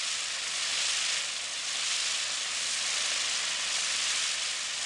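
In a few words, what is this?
pressure washer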